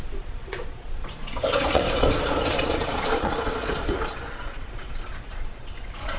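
Water poured from a plastic jug through a funnel into a glass gallon jug, splashing and filling in two spells: from about one and a half seconds in to about four seconds, and again from about six seconds in.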